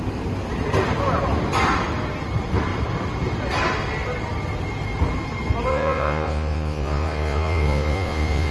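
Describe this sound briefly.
Sapporo City Tram Type 1100 low-floor tram approaching on street track: a steady low rumble.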